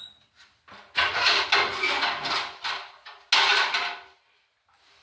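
Bumps and knocks of people play-wrestling on a mat on a garage floor, with two loud, sudden noises: one about a second in that lasts nearly two seconds, and a sharper knock at about three and a half seconds.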